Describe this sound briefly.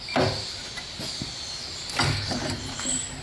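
Broken pieces of a steel mower deck being handled and fitted back together, knocking and clinking against each other and the deck. There are a few sharp knocks.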